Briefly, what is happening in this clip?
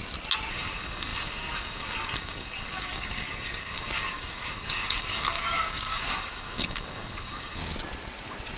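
Compressed-air paint spray gun hissing as it is triggered: one long burst.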